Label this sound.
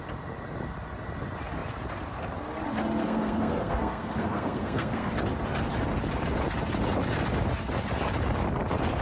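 garbage truck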